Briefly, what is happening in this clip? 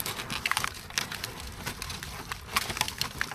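Irregular crackling and clicking of a potted seedling in a thin plastic nursery pot being picked up and handled.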